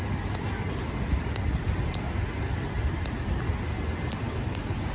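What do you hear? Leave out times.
Outdoor city ambience on a rooftop: a steady low rumble of distant traffic, with a few faint ticks scattered through it.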